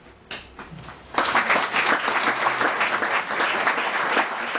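Audience applauding: a few scattered claps at first, then full applause from about a second in, which cuts off suddenly at the end.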